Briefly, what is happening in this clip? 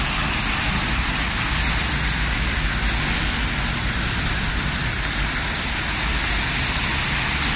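Park fountain jets splashing into their water-filled basin: a steady rushing hiss of falling water.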